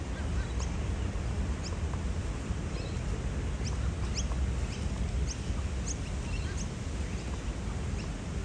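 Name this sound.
duckling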